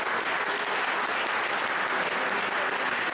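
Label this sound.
audience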